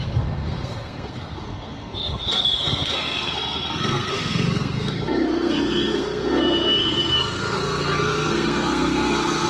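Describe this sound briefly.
Yamaha R15M's 155 cc single-cylinder engine under the rider, its pitch climbing as it pulls through the gears and dropping back several times, over wind rush and traffic noise.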